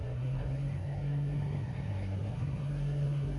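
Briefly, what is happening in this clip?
Kenworth W900 semi truck's diesel engine running at low speed as the truck maneuvers.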